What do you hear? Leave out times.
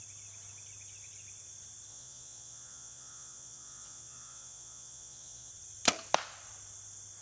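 An arrow shot from a bow striking a target of foam and a deer shoulder blade.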